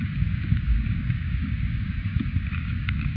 contact with stone, Vyzuonos, Lithuania
ancient heathen cult place with stones. contact microphone on stone just under the moss
Utenos apskritis, Lietuva